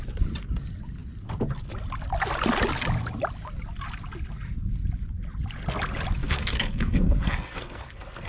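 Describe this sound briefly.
Irregular splashing and knocks against a fishing kayak as a large yellowtail is fought at the side and the angler tries to gaff it.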